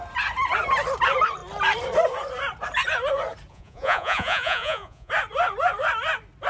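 Dogs whining and yipping in a run of about ten short, high, wavering cries, the eager whining of dogs as dog food is brought to them.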